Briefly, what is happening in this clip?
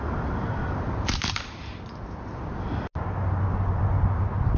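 Three rifle shots.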